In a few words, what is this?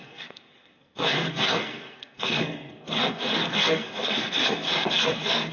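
hand saw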